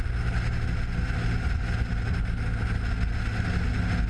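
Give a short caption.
Chevrolet Camaro SS's LS V8, fitted with Pacesetter long-tube headers and an SLP Loudmouth exhaust, cruising at a steady light throttle with a deep, even exhaust drone. Tyre and wind noise come in over the camera mounted on the outside of the car.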